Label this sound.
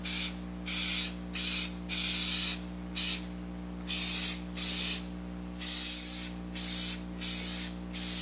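sanding and spray painting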